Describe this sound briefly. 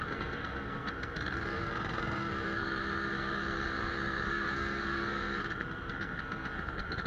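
Yamaha motorcycle engine running under the rider, heard from on the bike, its note changing pitch several times as it is throttled and shifted through the gears.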